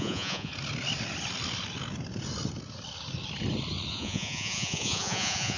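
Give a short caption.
Tamiya TL-01 electric radio-controlled car driving on loose sandy dirt: its motor and drivetrain running and its tyres scrabbling on grit, the noise rising and falling as it accelerates and turns.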